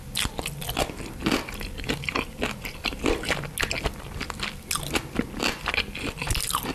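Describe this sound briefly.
Close-miked chewing and biting of barbecue pork ribs.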